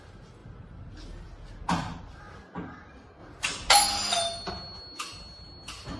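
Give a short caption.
Sharp knocks and clanks from a metal pergola frame as a gardener works on top of it cutting back creepers.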